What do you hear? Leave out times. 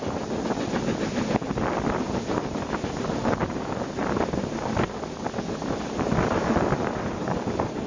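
Steam locomotive working hard at the head of the train, heard from an open carriage window: a run of exhaust beats with wind rushing past and the coach wheels clicking over the rail joints.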